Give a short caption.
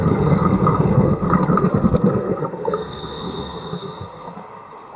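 Scuba diver breathing through a regulator, heard underwater: a short hiss on each inhale.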